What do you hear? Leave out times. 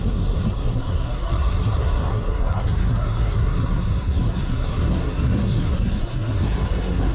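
Steady wind rumble on the microphone and road noise from a bicycle riding at speed.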